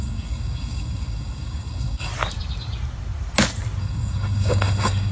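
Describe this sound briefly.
Steady low rumble of road-paving machinery at a distance.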